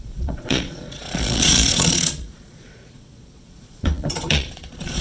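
Circular sock machine being hand-cranked through short-row heel passes: its needles and cams clatter in bursts, one about a second in and another from about four seconds, with sharp clicks between.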